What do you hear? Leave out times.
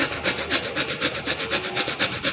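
A dog in labor panting heavily.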